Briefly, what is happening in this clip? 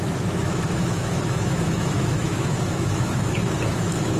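Onions and tomatoes frying in oil in a kadai: a steady, quiet sizzle over a low hum.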